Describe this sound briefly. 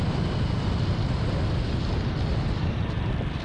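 Small motorcycle engine running steadily while riding along the road, with wind rushing over the microphone.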